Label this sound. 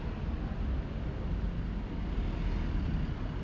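traffic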